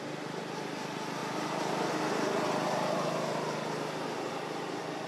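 Motor vehicle engine noise passing by: a steady hum that swells about one and a half seconds in, slides lower in pitch at its loudest, and fades again.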